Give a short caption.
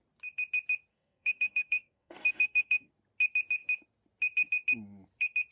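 Timer alarm beeping.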